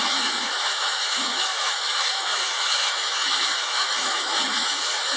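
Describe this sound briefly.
Steady rushing hiss of a propane fire: a tall jet of burning gas from a stationary tank, mixed with the spray of firefighting hose nozzles playing water on it.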